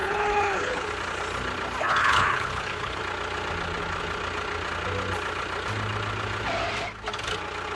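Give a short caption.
A small motor running steadily with a buzzing hum, starting suddenly.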